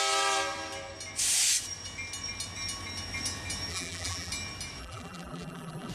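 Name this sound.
crossing bell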